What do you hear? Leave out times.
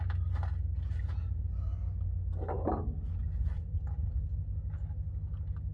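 A wrench clicking and scraping against a starter mounting bolt as it is tightened.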